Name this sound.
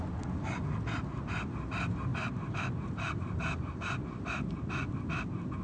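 dog panting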